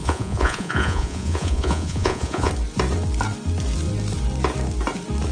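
Wooden spatula stirring and scraping boiled rice around a nonstick frying pan, with frequent quick scrapes and taps against the pan, over the sizzle of the rice frying in ghee.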